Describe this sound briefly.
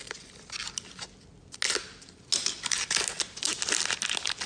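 A foil trading-card pack being torn open and crinkled by gloved hands.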